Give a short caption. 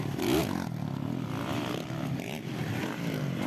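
Motocross dirt bike engines racing on a dirt track, revving up and down as the riders take the jumps.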